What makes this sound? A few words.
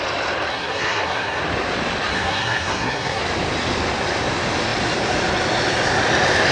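diesel locomotive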